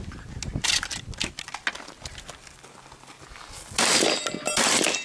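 Three shotgun shots about half a second apart, starting about four seconds in, fired at steel targets, with a metallic ring hanging after each shot.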